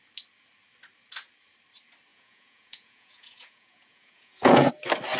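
Radio packaging being cut open and handled: a few faint clicks, then two loud rustling noises about half a second apart near the end.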